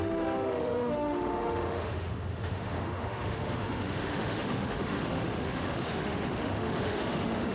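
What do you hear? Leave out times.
CSX freight locomotive's horn sounding as it passes.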